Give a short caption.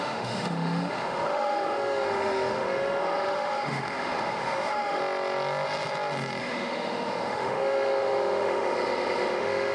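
A supercharged pickup truck engine revving hard during a burnout, spinning the rear tyre into smoke. It climbs and falls back over and over, with stretches held at high revs.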